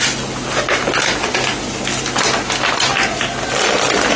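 Plastic spice packets crinkling and rustling in irregular bursts as they are handled and put away.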